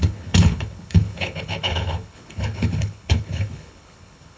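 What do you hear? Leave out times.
Small plastic building-brick model handled by hand and moved about on a wooden tabletop: scattered light clicks and knocks with bits of rubbing.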